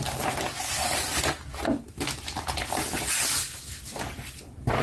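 Clear plastic wrapper of a cross-stitch kit crinkling and rustling as it is opened and the kit slid out, with a single thump shortly before the end.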